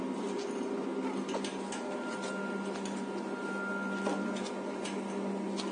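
Steady mechanical hum with a few sharp clicks and knocks of steel frame parts being handled and fitted together during assembly of a printer stand, one louder knock about four seconds in.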